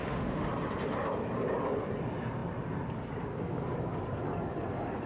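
Mitsubishi Fuso dump truck's diesel engine running steadily at idle.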